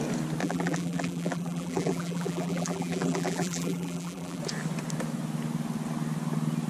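Hobie Outback pedal kayak moving through calm water under pedal power: a steady low hum and water against the hull, with scattered light clicks and knocks.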